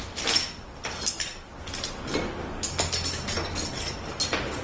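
Small metal hand tools clinking and rattling at irregular moments: a Torx socket, adapter and extension being sorted out and fitted together.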